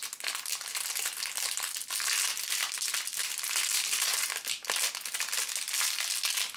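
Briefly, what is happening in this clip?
Hands crinkling and tearing a surprise egg's wrapper and handling its folded paper insert: irregular bursts of crinkling.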